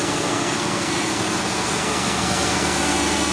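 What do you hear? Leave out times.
1972 Dorman 6LE six-cylinder diesel engine running steadily, driving a 110 kVA alternator with no load on it.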